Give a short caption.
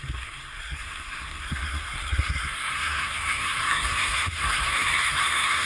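Snowboard sliding over snow, heard from a helmet-mounted camera.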